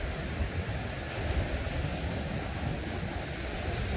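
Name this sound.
ocean waves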